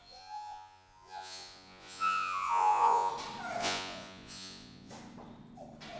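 Dog whining: a few short whines, then a loud, long whine that falls in pitch about two seconds in, followed by a sharp knock.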